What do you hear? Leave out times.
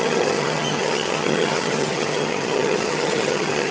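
A train rolling past steadily, the constant noise of its wheels running on the rails.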